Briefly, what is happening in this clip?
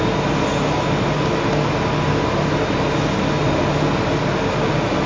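Steady mechanical hum of a rolled ice cream cold-plate machine's refrigeration unit running, an even drone with a few constant pitched tones.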